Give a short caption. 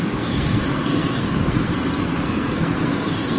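Steady low distant rumble.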